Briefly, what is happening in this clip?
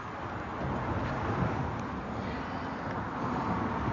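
Road traffic passing over a bridge overhead, a steady noise of tyres and engines.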